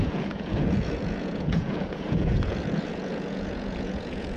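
Wind rushing and buffeting over an action camera's microphone as it moves over bumpy ground, with uneven low rumbles and a few short knocks.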